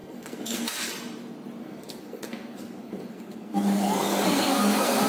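A coin clatters through an automatic popcorn vending machine's coin acceptor with a few clicks. About three and a half seconds in, the machine starts up with a loud, steady motor whir that rises in pitch as it gets up to speed.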